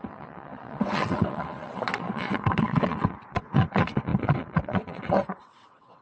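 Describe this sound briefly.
Handling noise right on the camera's microphone.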